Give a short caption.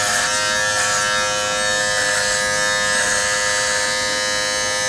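Philips Norelco MG9000 Prestige cordless trimmer with a 1 mm guard running with a steady, high-pitched buzz as it cuts short hair close to the scalp.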